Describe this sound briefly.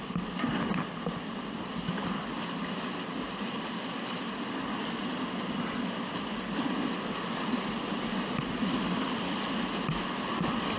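Rushing whitewater of a mountain river rapid, a steady noise that grows slowly louder.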